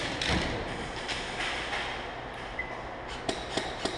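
Steady rumbling background noise with a low thump about half a second in and a few short sharp clicks near the end.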